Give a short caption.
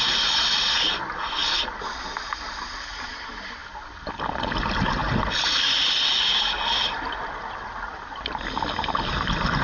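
A scuba diver's regulator breathing underwater: hissing inhalations alternating with bubbling exhalations, in a slow cycle of about four breaths.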